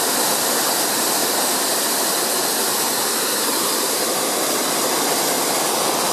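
Hot-air balloon's propane burner firing in one long, unbroken blast: a loud, steady rushing hiss.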